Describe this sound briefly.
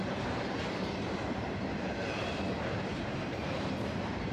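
Intermodal freight train's loaded well cars rolling past at close range: a steady noise of steel wheels on the rails with a few faint clacks.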